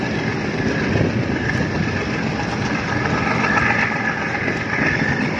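Passenger train rolling slowly along, a steady running noise of its wheels on the rails heard from the coach's open doorway.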